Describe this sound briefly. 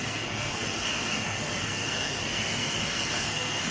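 Electric hair clippers running steadily as they are drawn over a scalp, shaving the hair off a head.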